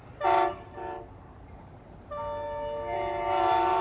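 Approaching diesel locomotive's Nathan K5LA air horn sounding a chord. It gives two short blasts about half a second apart, then a long blast beginning a little over one and a half seconds in that grows louder as it goes on.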